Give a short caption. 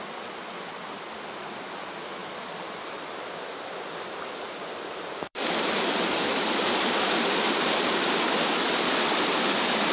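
Steady rushing of a rocky river's water over stone slabs.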